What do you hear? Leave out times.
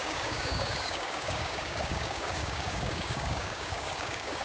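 Thermal spring water running steadily down a narrow channel cut in the white travertine, a continuous rushing trickle.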